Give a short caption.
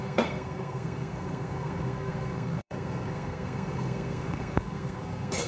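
A steady low mechanical hum in a kitchen, with a few sharp clinks of cookware: a pot and its aluminium lid handled on a gas stove.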